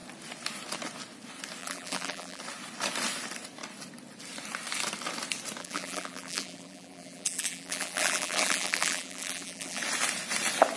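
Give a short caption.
Plastic courier mailer bag being cut open with scissors.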